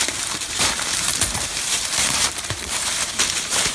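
Dry fallen leaves crunching and rustling under footsteps as a tracking dog and its handler move through the leaf litter, an irregular run of short crackles.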